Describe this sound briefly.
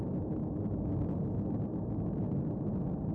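Steady engine and road noise inside a patrol car driving at highway speed.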